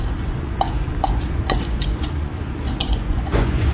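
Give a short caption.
Scattered light clicks and taps of kitchen utensils and containers being handled, over a steady low hum.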